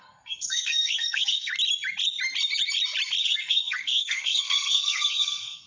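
Javan myna (jalak kebo) calling in a loud, rapid run of chattering and whistled notes that starts about half a second in and fades out near the end.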